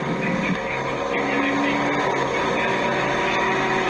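Steady mechanical hum with a few held tones, coming from a television's speaker during a live cycling-race broadcast and picked up off the set in a room.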